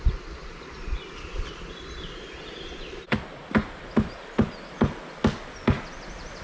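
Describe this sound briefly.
An axe chopping wood.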